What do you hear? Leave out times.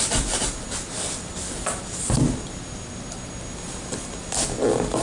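Fingers scratching and picking at the packing tape on a cardboard box.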